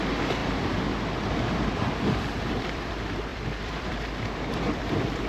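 Wind gusting across the microphone with heavy rain falling: a steady rushing noise that swells and drops with the gusts.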